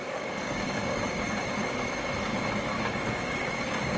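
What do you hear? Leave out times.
Electric stand mixer running steadily, its wire whisk beating egg whites into meringue, a steady motor hum with a high whine.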